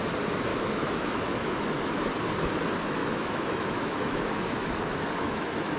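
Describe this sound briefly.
Steady rush of a fast river running over rocks through a riffle of pocket water.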